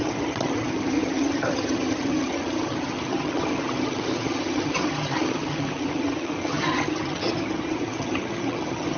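Mutton masala bubbling and sizzling in a clay handi over a high flame, a steel spoon stirring through it; a sharp click about half a second in, over a steady low hum.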